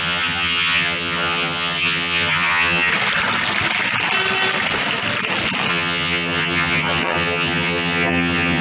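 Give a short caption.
Marinated fish steaks sizzling steadily as they shallow-fry in hot coconut oil in a pan, a constant crackling hiss.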